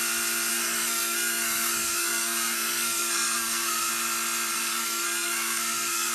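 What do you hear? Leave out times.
Air-conditioner condenser unit running with a loud, steady electrical hum and a hiss over it.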